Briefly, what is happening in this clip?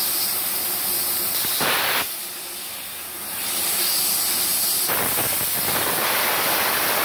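MultiPro CUT65 G-SB inverter plasma cutter, set to 65 amps, cutting iron plate: a loud, steady hiss of the arc and compressed air.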